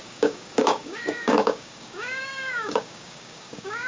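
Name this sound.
vocal call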